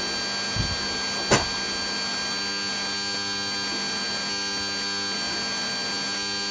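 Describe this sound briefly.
A steady electrical hum made of several fixed tones, with a few brief faint sounds rising above it.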